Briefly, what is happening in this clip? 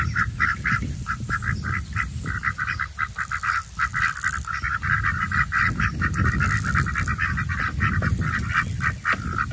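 A group of ducks quacking over and over in short, irregular calls.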